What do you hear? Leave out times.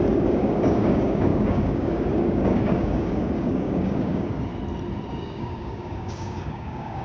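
Tobu 20050-series electric commuter train running past on an elevated viaduct.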